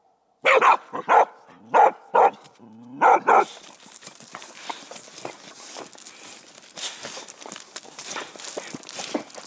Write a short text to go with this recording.
along a rural dirt road groups of dogs mark the entrance to each farm house, and bark vigorously at any wanderer walking the snow covered track to the small temple at the base of the hill. Though they make such noise, when I approached some of the dogs they were keen for some affection. Sony PCM-10.